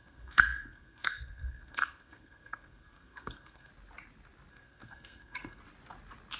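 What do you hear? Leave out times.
A person chewing a grape-flavoured gummy candy.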